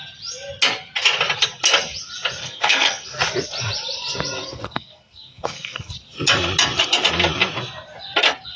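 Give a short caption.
Sharp metal clicks and knocks of hand tools on the bolts of a Suzuki Carry's front lower suspension arm, with runs of fast, even, ratchet-like clicking. Birds chirp in the background.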